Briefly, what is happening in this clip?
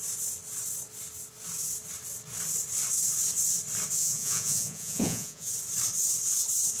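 Long-handled scrub brush scrubbing a wet, soapy tile floor in rapid back-and-forth strokes, a steady bristly hiss.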